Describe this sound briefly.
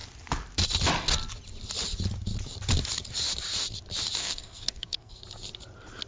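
Handling noise on a phone's microphone: irregular crackling and scraping as the phone is picked up and rubbed against clothing.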